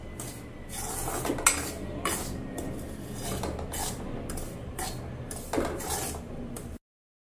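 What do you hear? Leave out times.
Metal spoon scraping and clinking against a metal kadai while stirring dry rice flour.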